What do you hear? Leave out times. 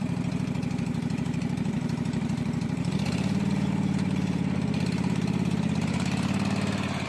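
18 hp Kawasaki V-twin engine of a Husqvarna riding mower running steadily at close range, freshly started on new gas after being completely submerged in a pond, with water in its gas and oil.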